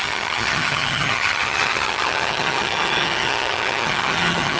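Sport motorcycle's engine running under way, getting steadily louder as the bike pulls along the road, with wind rushing over the microphone.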